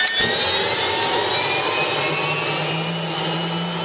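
Turbine engine of an MD520N NOTAR helicopter spooling up during start-up: a whine that rises in pitch and then levels off, under a steady rushing. There is a brief click just after the start.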